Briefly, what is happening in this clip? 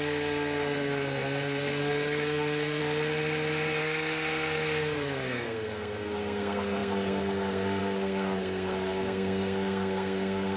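1963 Evinrude Sportwin 10 hp two-cylinder two-stroke outboard running in a water test barrel.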